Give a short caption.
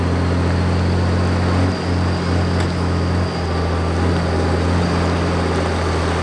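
The diesel engine of a MAN F90 35.372 8x8 truck running.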